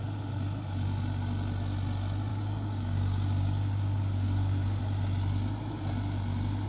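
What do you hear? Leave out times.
Diesel engine of a Case backhoe loader running steadily while it digs and loads soil, a low drone that swells and eases slightly as the machine works.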